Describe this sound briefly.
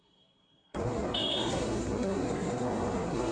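Loud, steady rush of wind buffeting the microphone, mixed with road noise, as when riding in an open vehicle.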